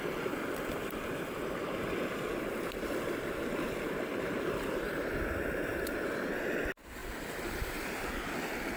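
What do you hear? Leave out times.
Steady rushing noise of a swollen river flowing past the bank, mixed with wind on the microphone.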